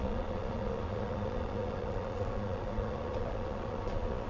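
Steady electrical hum inside a tram driver's cab as the tram rolls slowly, with a few constant tones over an even noise. A few faint clicks come in the second half.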